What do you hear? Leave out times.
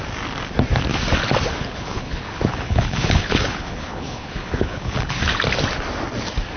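A small boat being pushed off through boggy muck and shallow water: irregular knocks against the hull over swishing and sloshing of water and mud.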